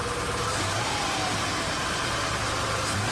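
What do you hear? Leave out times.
1955 Chevrolet Bel Air's 265 cubic-inch small-block V8 with a four-barrel carburettor, idling steadily.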